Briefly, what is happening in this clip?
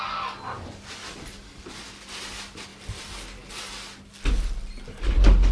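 Rummaging and handling noises during a search of an office.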